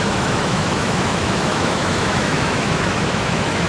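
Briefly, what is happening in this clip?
Creek in flood rushing over a low-water road crossing: a steady rush of fast, high whitewater that holds even throughout.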